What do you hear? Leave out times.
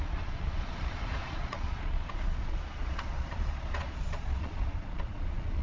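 Diesel engine of a refuse truck running as it is driven, heard from inside the cab. Its low drone steps up and down in pitch several times.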